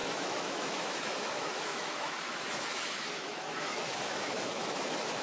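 Small sea waves washing up over a pebble beach and drawing back, a steady wash that swells near the start and again near the end.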